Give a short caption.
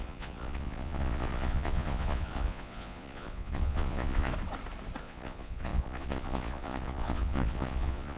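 Mountain bike riding fast down a dirt singletrack: wind rumbling on the camera's microphone, with tyres on dirt and the bike rattling and clicking over bumps.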